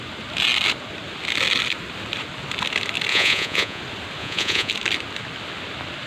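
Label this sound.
rustling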